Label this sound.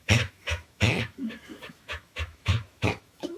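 dog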